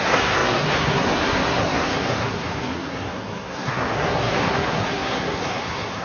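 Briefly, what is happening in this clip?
Ocean surf breaking on the shore.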